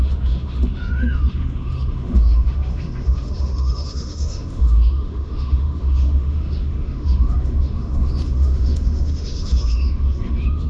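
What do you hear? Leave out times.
Wild birds chirping and calling.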